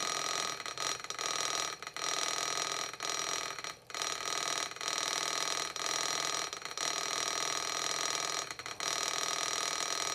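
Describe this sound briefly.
Miniature Ringbom free-displacer Stirling engine running fast. Its floating displacer taps against its stops so rapidly that the taps merge into a steady metallic rattle.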